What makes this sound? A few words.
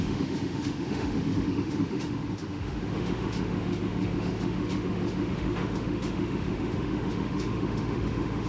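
truck engine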